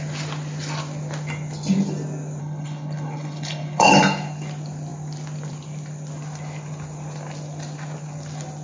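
Steel spoon stirring thick besan batter in a stainless steel bowl, a soft, faint scraping, with one sharp metallic clink of steel utensils about three and a half seconds in.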